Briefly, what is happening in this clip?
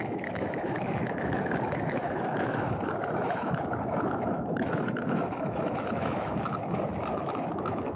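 Steady rushing wind and rain noise on the microphone of a camera mounted outside a moving vehicle, with faint whistling tones that slide down in pitch now and then.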